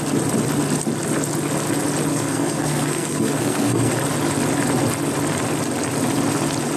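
Chicken thigh pieces sizzling and simmering in a pan in the juices they have released, an even hiss over a steady low hum.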